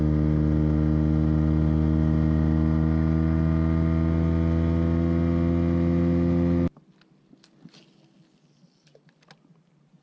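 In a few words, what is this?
outboard motor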